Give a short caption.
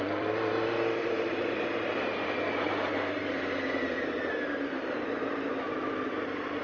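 Honda CBR600 F4's inline-four engine pulling away.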